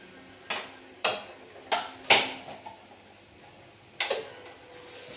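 Dishes and metal cutlery clinking as food is dished out: five sharp knocks over about four seconds, the last one followed by a short ringing tone.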